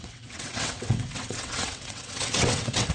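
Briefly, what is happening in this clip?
White plastic courier mailer crinkling and tearing as it is ripped open by hand, with irregular crackles and rustles.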